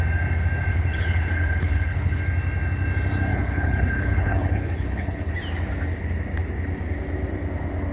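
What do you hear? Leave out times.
Rocky Mountaineer passenger train moving away after passing: a low rail rumble that slowly fades.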